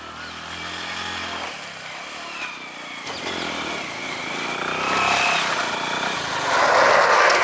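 Motorcycle engine running as the bike rides up, growing louder as it comes close and loudest about six and a half seconds in.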